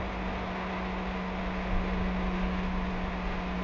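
Steady background hiss with a low, steady hum underneath: the noise floor of a voice-over recording in a pause between spoken lines.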